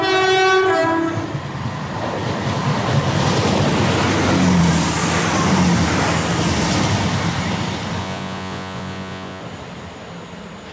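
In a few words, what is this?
train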